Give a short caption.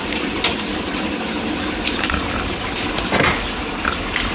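Kittens playing on a concrete floor, with a few scattered knocks and thumps as they scamper and bump about.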